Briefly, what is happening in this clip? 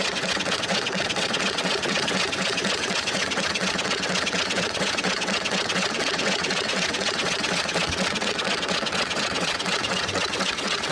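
Old single-cylinder hit-and-miss stationary engine running after just catching, a fast, even mechanical clatter.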